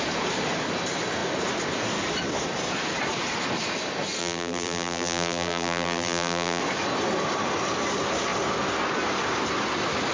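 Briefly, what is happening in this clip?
Freight train of tank cars and covered hoppers rolling past, steel wheels rumbling steadily and clicking over rail joints.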